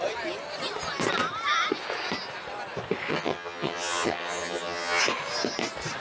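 Aerial fireworks going off in an irregular run of sharp bangs and crackles, with people's voices and exclamations from the watching crowd in between.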